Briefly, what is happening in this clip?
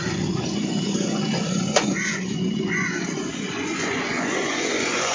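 Hands and a knife working a skinned goat carcass.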